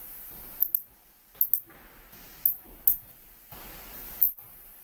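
Sharp, short clicks at a computer: about seven, including two quick pairs about a second in, over faint background hiss.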